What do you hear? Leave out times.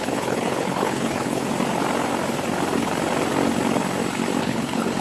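CH-53E Super Stallion three-engine heavy-lift helicopter hovering and lifting off.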